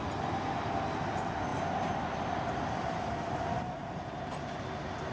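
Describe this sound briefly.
Bombardier CR4000 electric trams running along street track: a steady rumble of wheels on rail mixed with town traffic noise.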